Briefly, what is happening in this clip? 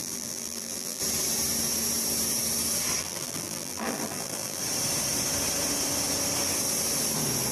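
Horizontal gantry CNC V-grooving machine running its tool carriage along a steel plate: a steady machine hum with a strong high hiss and motor tones that change pitch as the carriage moves.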